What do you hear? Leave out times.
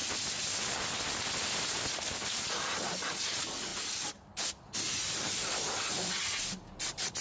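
Compressed-air blow gun hissing as it blows off a band sawmill.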